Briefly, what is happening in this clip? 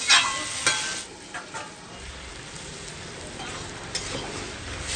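Mixed vegetables frying in mustard oil in a metal kadai over a wood fire, stirred with a steel spatula that scrapes and knocks against the pan.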